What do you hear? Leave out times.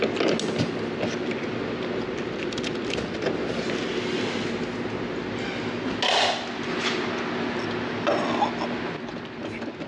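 Hand tools at work on wheel-well liner fasteners.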